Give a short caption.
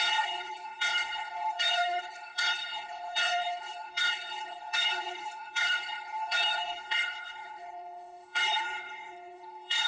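A church bell swinging in its tower.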